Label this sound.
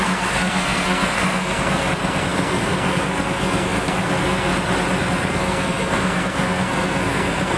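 diesel engine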